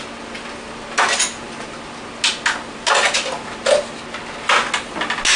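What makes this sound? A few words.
handling clicks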